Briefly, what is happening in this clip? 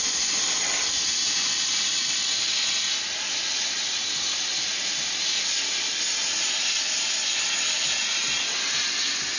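Handheld spot sandblaster running with a steady, high hiss of air and grit, blasting rust out of the steel seam of a car's inner wheel well so it won't fester back through.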